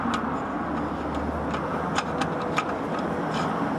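A steady engine drone in the background, from a motor vehicle running nearby, with a few light clicks as the oil filter housing cap is turned on by hand.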